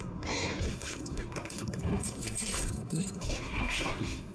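Baitcasting reel cranked during a lure retrieve: irregular small clicks and rod-handling noise.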